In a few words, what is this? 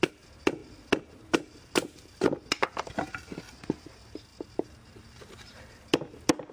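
wood splitting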